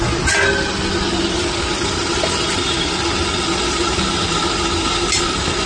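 Water in a stainless steel pot heating toward the boil: a steady low hiss with faint bubbling. A sharp click sounds about half a second in, and a fainter one comes near the end.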